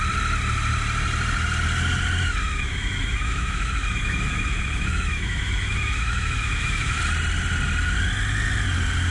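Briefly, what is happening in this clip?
Triumph motorcycle engine running as the bike rides along.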